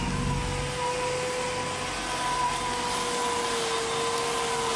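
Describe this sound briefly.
Ambrogio L60 robotic lawnmower running on the lawn with its blade engaged: a steady motor whine whose pitch wavers and dips briefly now and then as it mows.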